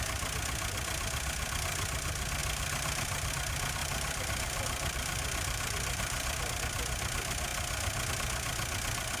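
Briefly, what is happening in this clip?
Farm tractor's diesel engine running steadily, working a tractor-mounted excavator arm.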